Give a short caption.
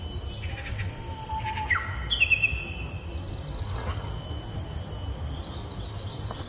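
Tropical forest ambience.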